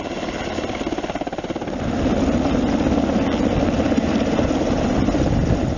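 Military helicopter hovering low, its rotor beating rapidly; the sound grows louder and steadier about two seconds in.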